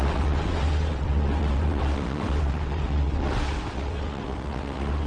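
Small tour boat under way: a steady low engine drone with the rush of its wake and wind buffeting the microphone, the rushing swelling near the start and again about three and a half seconds in.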